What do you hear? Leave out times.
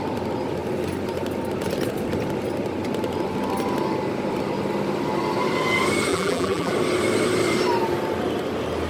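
Twin-turbo diesel truck engine pulling along the road, heard from inside the cab.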